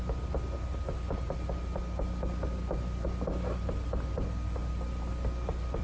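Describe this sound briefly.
Old film soundtrack noise.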